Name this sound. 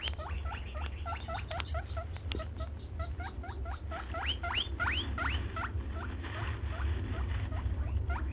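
baby animal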